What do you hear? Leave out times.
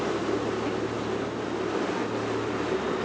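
Boat engine running steadily with a low hum that wavers in level, under the rush of water along the hull and some wind on the microphone.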